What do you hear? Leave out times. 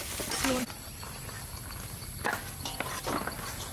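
Wet squelching and rustling as eels are scrubbed with handfuls of leaves in a metal bowl, with clinks against the bowl.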